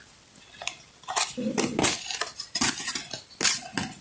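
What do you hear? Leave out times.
Baseball cards being flipped through by hand: faint, irregular rustles and light clicks of card stock sliding and snapping against the stack.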